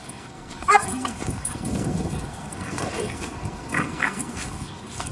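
Two dogs at rough play, one barking: a single sharp bark about half a second in, then a couple of shorter barks around three and a half seconds in.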